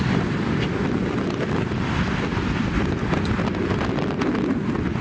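Wind buffeting the camera's microphone: a steady, loud low rumble.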